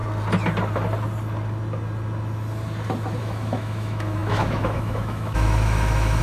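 JCB 3DX backhoe loader's diesel engine running steadily under hydraulic load as the backhoe bucket works broken rock, with a few knocks and clatters of stone against the steel bucket. Near the end the engine sound turns abruptly louder and deeper.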